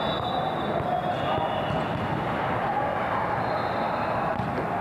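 Din of a large indoor hall full of volleyball games: many overlapping voices, with scattered sharp hits of volleyballs being struck. The loudest hit comes about four and a half seconds in.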